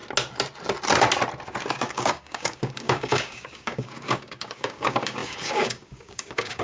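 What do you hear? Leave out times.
Clear plastic blister pack being pulled off the cardboard backing of a toy package.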